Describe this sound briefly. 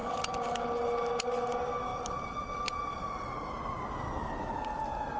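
Fire engine siren wailing, sliding slowly up and down in pitch.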